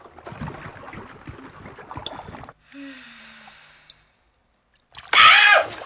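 A woman cries out loudly and suddenly a little over halfway through as she surges up out of a bubble bath, followed by shorter gasping cries and the splash of bathwater. Before that there is only faint water movement.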